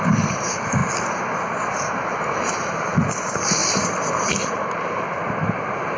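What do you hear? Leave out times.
Playback of an outdoor field recording: a steady hiss of wind and road noise that starts suddenly, with a few soft thuds. This is the noise-reduced copy of the audio.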